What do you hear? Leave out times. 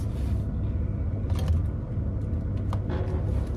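Small metal repair tools and gloved fingers clicking and scraping against the parts of an opened iPad Pro.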